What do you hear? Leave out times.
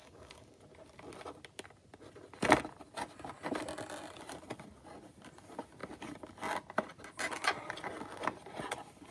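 Clear plastic packaging of a model airplane being handled and pulled apart: the stiff plastic clicks, scrapes and crackles irregularly.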